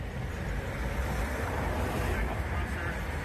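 Loud, steady rumble of road traffic, a heavy vehicle running close by, loud enough to drown out conversation. A short spoken "Huh?" cuts through it near the end.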